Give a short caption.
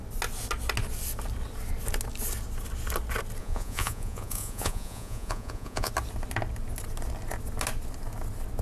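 Light, irregular clicks and scrapes of a small Phillips screwdriver working out the screws that hold the LCD panel in a laptop's display lid.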